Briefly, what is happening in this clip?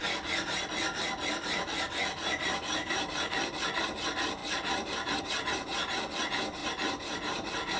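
Coarse diamond sharpening plate, wetted with water, scraped in rapid back-and-forth strokes along the steel bevel of a hewing hatchet, grinding the bevel flat.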